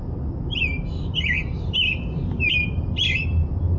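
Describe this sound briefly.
American robin singing: three runs of short, clear notes, four to six notes each, separated by long pauses, over a steady low background rumble.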